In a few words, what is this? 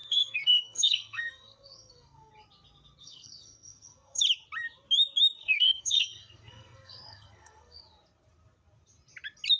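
magpie-robin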